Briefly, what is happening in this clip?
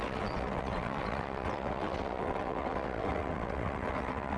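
Airbus A350-900's Rolls-Royce Trent XWB turbofan engines running at low taxi power as the airliner lines up on the runway.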